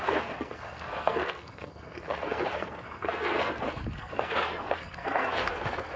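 Footsteps splashing and swishing through shallow muddy water and tall wet grass, about one step a second.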